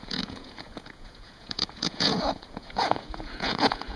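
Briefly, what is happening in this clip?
Fabric waist pack being opened and rummaged through: scattered rustles and small knocks of gear being handled.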